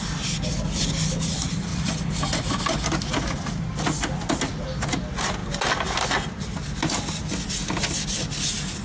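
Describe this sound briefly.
Plastic of an opened laser printer and its toner cartridge rubbing and scraping.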